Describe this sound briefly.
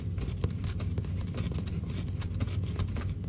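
Oil drain plug on a 2002 Suzuki GSX-R600 being unscrewed by hand, with small clicks and scrapes, over a steady low hum.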